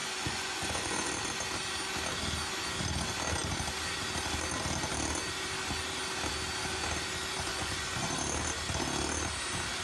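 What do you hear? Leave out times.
Electric mixer running steadily at speed with a constant motor hum, its beaters whirring through sponge cake batter in a bowl with an uneven, churning wash of noise.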